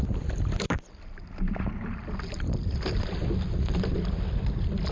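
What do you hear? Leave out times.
Wind buffeting the microphone while choppy whitecap waves slap and splash against the bow of a Peinert X25 racing shell being sculled through rough water.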